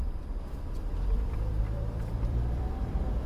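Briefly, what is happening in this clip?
Toyota Corolla Altis driving, heard from inside the cabin: a steady low rumble of engine and road noise.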